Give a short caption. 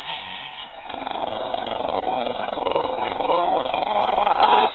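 Chihuahua growling in long, rough stretches.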